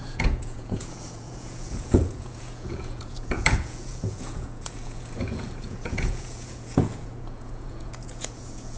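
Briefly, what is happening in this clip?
Handling noise from silk lavender bush stems being pulled apart and shaped by hand: light rustling with scattered sharp clicks and knocks, over a steady low hum.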